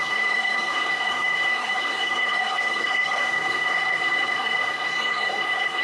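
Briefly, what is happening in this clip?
Electric warning bells of a Dutch automatic half-barrier (AHOB) level crossing ringing continuously, a steady high metallic ringing of several bells together, sounding because the crossing is closed for an approaching train.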